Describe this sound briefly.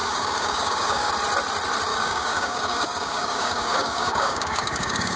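A Ford New Holland LS35 tractor's Kohler Command 15 single-cylinder engine is started.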